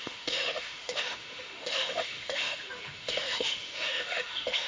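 Metal spatula stirring and scraping chicken masala around a black iron kadhai, with irregular scrapes and knocks against the pan over the food sizzling.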